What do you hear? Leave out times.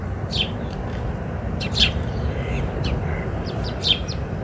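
Sparrow chirping.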